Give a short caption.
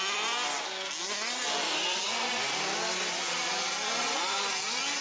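Several 1/5-scale 4WD remote-control race trucks with small two-stroke petrol engines, revving up and down as they race. Their engine notes rise and fall and overlap throughout.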